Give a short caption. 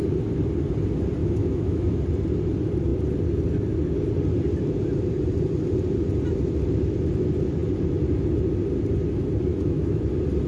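Jet airliner cabin noise in flight: a steady, loud low rumble of engines and rushing air, heard from inside the cabin at a window seat.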